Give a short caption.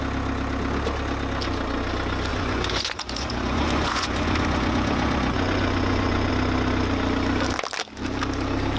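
A car engine running low and steady as the car creeps forward, its tyre crushing small plastic objects, with several sharp cracks and crunches as they break.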